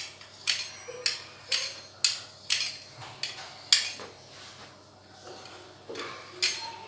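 Pizza-cutter wheel cutting slits into a strip of dough on a marble countertop: a sharp click about twice a second as the metal wheel comes down on the stone with each cut, thinning to a couple of clicks after about four seconds.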